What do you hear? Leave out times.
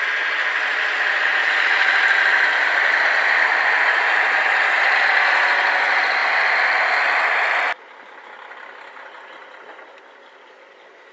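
Trains passing close by on the line: the running noise of wheels on rail and engines swells as a green-striped diesel railcar goes past.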